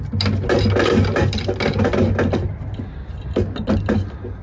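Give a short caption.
Pipe wrench clanking and scraping on a threaded steel gas pipe as it is unscrewed from a furnace gas valve. A few sharp clanks come early.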